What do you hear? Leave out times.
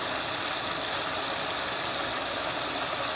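Faucet spray head running a steady stream of water into a sink and splashing down the drain.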